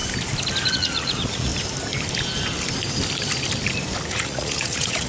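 Marsh birds calling: a couple of short arching whistled notes and a run of high chirps about half a second in, over a steady low hum, with scattered light clicks later on.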